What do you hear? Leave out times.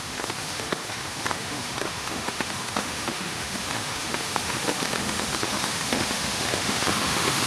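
Heavy rain falling steadily.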